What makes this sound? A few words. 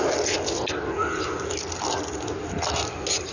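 rustling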